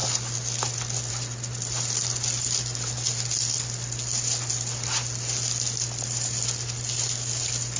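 Dry raffia strands rustling and crinkling in the hands as they are twisted and tied into a bow, in small irregular scratchy bursts over a steady low hum.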